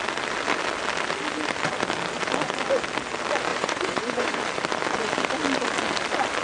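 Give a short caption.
Heavy rain falling steadily in a downpour, pattering on wet rock and pool water.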